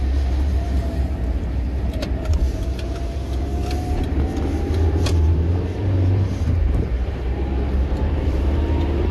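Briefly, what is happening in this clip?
Running noise of a moving vehicle heard from inside it.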